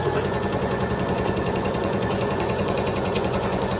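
Janome computerized sewing machine stitching steadily at speed through a vinyl seam, its needle making a fast, even rhythm.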